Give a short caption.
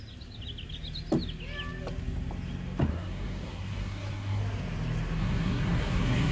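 A car driving past.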